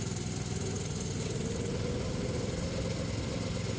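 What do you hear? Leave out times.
Go-kart's Predator 212 single-cylinder four-stroke engine running steadily while the kart is driven down the street, with rushing wind noise on the microphone that comes and goes.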